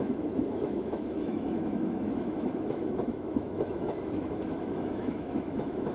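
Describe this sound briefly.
Passenger coaches of a departing train rolling past, a steady rumble of wheels on rails with frequent irregular clicks and clatter from the wheels over the rail joints.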